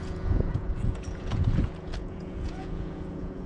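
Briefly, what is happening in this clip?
Wind buffeting the microphone in irregular low gusts over a steady hum, with a few faint ticks.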